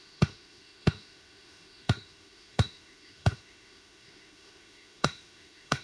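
A series of sharp knocks, eight in all at about one every two-thirds of a second, with a pause of nearly two seconds after the sixth. A steady high insect buzz runs underneath.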